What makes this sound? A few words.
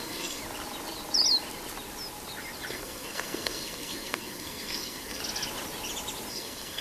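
birds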